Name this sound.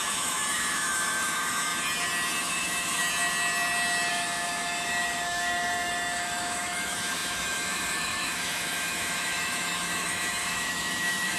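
mini blower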